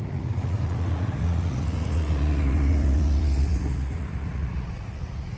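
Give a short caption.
A convoy of sports cars, among them a Ferrari and Porsche 911 convertibles, driving past: engines revving up and down as they accelerate away.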